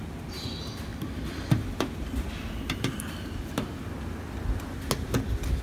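Scattered small clicks and taps of fingers working a rubber gasket and plastic trim into a car door-handle recess, over a low background rumble.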